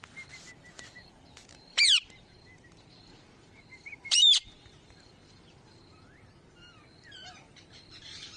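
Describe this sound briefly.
Indian ringneck parrot calling.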